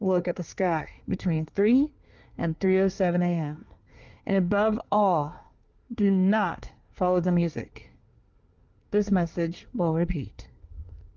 Speech > Solo speech
“Emergency Broadcast: Zone Alert” (radio emergency / dystopian / analog horror)
A chilling public safety announcement that hints at something unseen and terrifying—great for horror soundscapes, ARGs, or narrative tension.